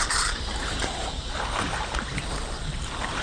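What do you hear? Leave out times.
Water sounds around a small aluminium jon boat.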